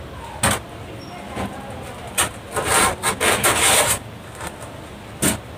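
Sheets of thermocol (polystyrene foam) being handled and laid on the floor, rubbing and scraping in a few short bursts with a couple of sharp clicks.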